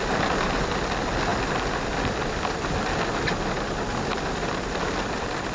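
Rain falling on a stationary car, heard from inside the cabin: a steady hiss with a few light, scattered drop taps.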